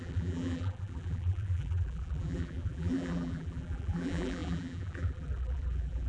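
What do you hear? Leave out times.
Drag-racing car engines idling and revving at the starting line, heard from down the track.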